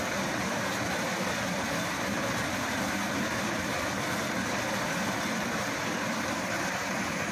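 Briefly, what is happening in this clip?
Case compact track loader's diesel engine running under load, driving a Centerline HS-57 manhole cutter whose toothed ring grinds a circle through the asphalt around a manhole. The result is a dense, even noise without pauses.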